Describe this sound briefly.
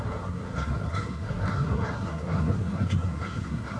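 Waterfowl calling over and over in short honks, over steady rain falling on a lake and a low rumble.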